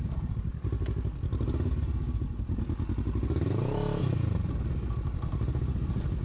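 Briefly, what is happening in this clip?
Kawasaki Versys 650 parallel-twin engine pulling along a rough dirt trail.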